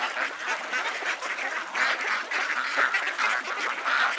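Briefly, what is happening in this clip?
A crowded flock of domestic ducks quacking continuously, many calls overlapping into a steady chatter.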